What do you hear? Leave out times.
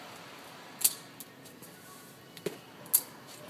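Benchmade 51 balisong (butterfly knife) being flipped.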